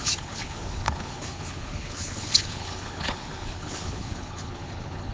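Steady low hum of a Honda 30 hp four-stroke outboard running at trolling speed, with a few sharp clicks of scissors and pliers as a leader is cut from a lure.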